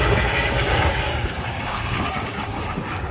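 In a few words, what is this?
airplane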